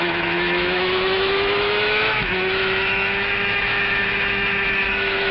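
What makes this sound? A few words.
motorcycle engine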